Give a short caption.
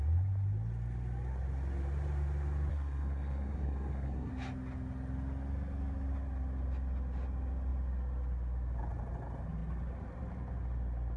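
Off-road vehicle's engine running as it is driven along a dirt track, heard from on board.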